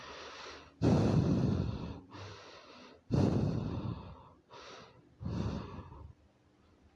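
A man breathing heavily: about six loud, forceful breaths, the second and fourth the loudest, then quiet near the end.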